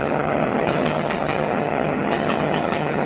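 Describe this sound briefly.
Two Class 37 diesel locomotives (37685 and 37516), with their English Electric V12 engines, pass at the head of a rake of coaches.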